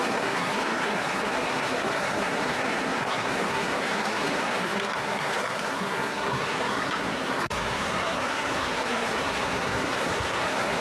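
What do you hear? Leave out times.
Shallow rocky stream rushing and splashing steadily over stones.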